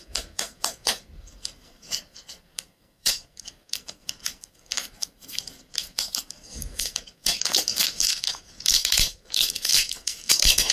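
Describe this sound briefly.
Printed plastic wrapper being torn and peeled off a toy-surprise lollipop's plastic ball.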